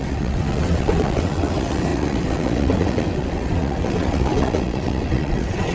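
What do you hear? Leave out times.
Freight train of covered hopper cars rolling past close by.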